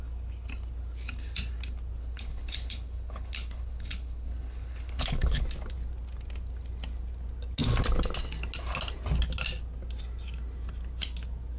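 Metal tool clinking and scraping against a tractor hydraulic pump housing in an attempt to pry its halves apart: scattered sharp clicks, a scraping burst about five seconds in, and a louder, longer one about seven and a half seconds in.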